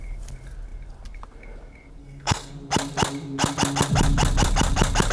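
Airsoft gun firing: a couple of single shots about two seconds in, then a rapid string of about eight to ten shots a second for around two seconds.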